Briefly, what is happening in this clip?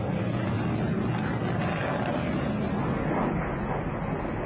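Chengdu J-20 stealth fighter's twin WS-10 turbofan engines in flight, a loud continuous roar.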